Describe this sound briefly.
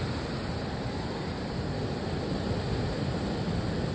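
Rough storm surf breaking and washing onto the shore, a steady rush of waves, with wind blowing across the microphone.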